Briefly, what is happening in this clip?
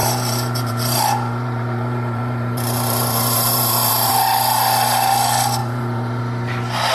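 Wood lathe running with a steady motor hum while a turning chisel cuts the spinning wooden knob blank.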